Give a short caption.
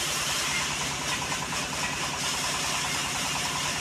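A homemade engine-driven band sawmill running steadily, its engine pulsing in an even rhythm with no change in speed.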